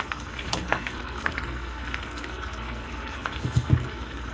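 Samosas deep-frying in hot oil, a steady sizzling hiss, with a few sharp clicks as a slotted metal spoon lifts them out.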